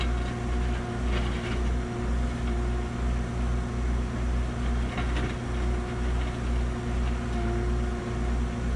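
Cat 301.7 CR mini excavator's diesel engine running steadily with a regular low throb, under a steady hydraulic whine as the arm controls are worked. A few brief bursts of noise come through on top.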